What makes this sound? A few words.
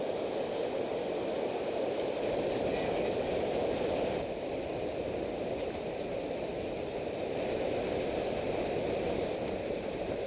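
rushing water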